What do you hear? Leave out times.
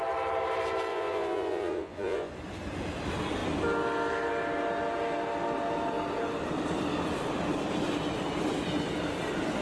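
Air horn of an Amtrak GE P42DC locomotive blowing a series of loud blasts.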